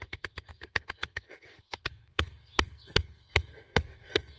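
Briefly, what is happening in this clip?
Batoning with an Albainox fixed-blade knife.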